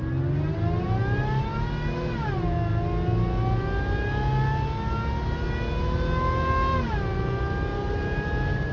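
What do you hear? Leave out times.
Toyota FJ Cruiser's 4.0-litre V6 at full-throttle acceleration, heard inside the cabin, the revs climbing and dropping at two automatic upshifts over heavy road and wind rumble. After a sudden cut, FJ Cruisers accelerating hard are heard from the roadside.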